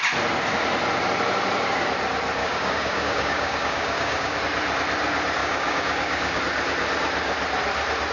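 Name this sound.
motorcycle engine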